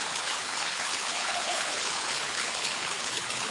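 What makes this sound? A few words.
crowd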